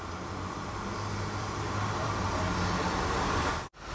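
Street traffic with a heavy vehicle's engine running close by, a low hum that grows louder over a few seconds. The sound cuts out for an instant near the end.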